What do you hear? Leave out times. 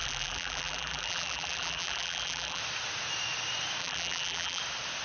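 Steady outdoor background hiss.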